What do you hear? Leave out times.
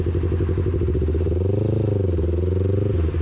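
Yamaha MT-03's parallel-twin engine running loud through an SC-Project full exhaust, heard from the rider's seat. The engine note climbs and falls again and again as the bike accelerates and eases off.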